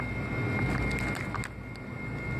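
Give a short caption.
Steady machine hum with a few constant tones.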